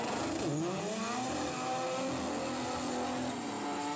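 Two drag cars, one of them a rotary-engined Mazda RX-3, launching off the line and accelerating hard down the strip at full throttle, engine pitch rising.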